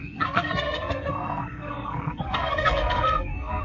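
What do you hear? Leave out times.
Five short, high, wavering calls separated by silences, from llamas.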